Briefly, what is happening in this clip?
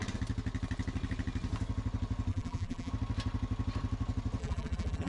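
Honda 420 ATV's single-cylinder four-stroke engine running steadily under way, with several stretches of crunching and scraping from dry leaves and brush under the tyres and against the machine.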